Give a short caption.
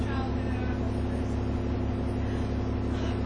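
Dennis Trident 2 double-decker bus's diesel engine idling steadily, heard from inside the saloon, with light rattles and clicks from the bodywork.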